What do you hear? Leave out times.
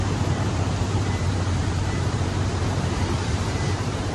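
Steady road traffic noise: car engines running with a continuous low hum.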